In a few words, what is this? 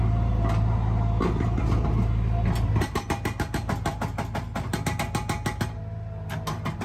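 hydraulic breaker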